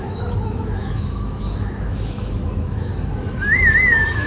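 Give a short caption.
Cockatiel whistling.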